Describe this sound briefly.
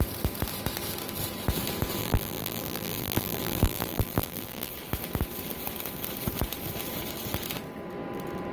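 Stick-welding arc crackling and spitting steadily as a 4 mm LB-52U low-hydrogen electrode burns at about 137 amps from an inverter welder, the arc running without going out.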